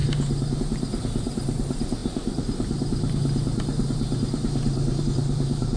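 A steady low mechanical hum, like an engine or motor running, with a fast even flutter.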